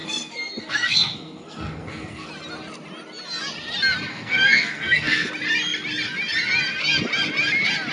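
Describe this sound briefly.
A flock of waterbirds calling, many overlapping cries.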